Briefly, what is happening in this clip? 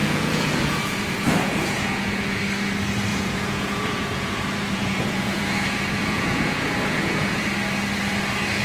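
Sawmill edging saw running, a steady machine hum with a constant low drone.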